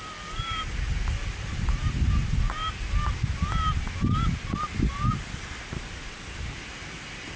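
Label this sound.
goose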